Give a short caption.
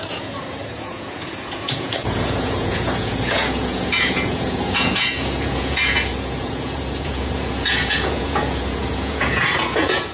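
Sharp metallic clinks, knocks and scrapes of hand tools and hands on a steel truck wheel rim mounted on a lathe.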